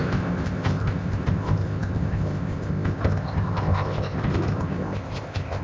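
Currumbin Express tourist train running along its track: a steady low rumble with light clicking from the wheels.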